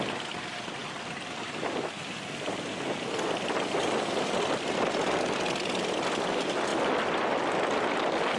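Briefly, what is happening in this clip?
Many motorcycle engines running together: a loud, steady, dense engine noise.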